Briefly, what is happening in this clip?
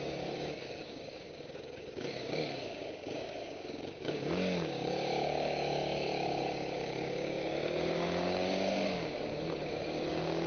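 ATV engine running under constantly changing throttle, its pitch rising and falling over and over as it revs up and eases off.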